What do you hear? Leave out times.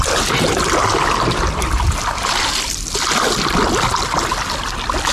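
Wet gill net being hauled by hand into a small fishing boat: water splashing and dripping off the mesh as it comes aboard.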